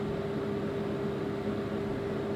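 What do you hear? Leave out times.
A steady machine hum with a constant pitch over an even hiss, unchanging throughout.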